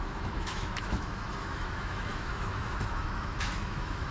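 Steady rushing cabin noise inside an Airbus A380, the airliner's air system and hull noise, with a few short clicks.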